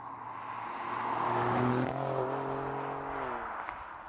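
Alfa Romeo Giulia Quadrifoglio, with its 2.9-litre twin-turbo V6, driving past: road and engine noise build to a peak about two seconds in, then the engine note drops in pitch as the car goes by and fades away. The exhaust note is subdued, which the driver suspects is because later cars had their exhausts muted.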